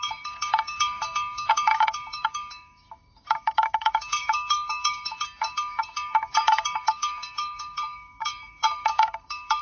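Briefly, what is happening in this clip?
Metal neck bells on water buffaloes clanking in irregular clusters of strikes, ringing on between strikes.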